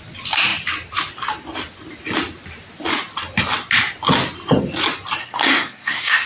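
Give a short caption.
Close-up chewing with wet mouth smacks and clicks as rice and chicken curry are eaten by hand. Fingers squish the rice and curry on the plate between bites.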